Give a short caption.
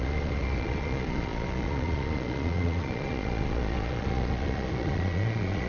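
Airliner on final approach: steady engine noise from a distance, with a faint high whine and an uneven low rumble.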